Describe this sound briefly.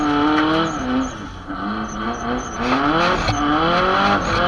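Subaru Impreza GC's flat-four boxer engine heard from inside the cabin, repeatedly revving up and breaking off through gear changes as the car is driven hard.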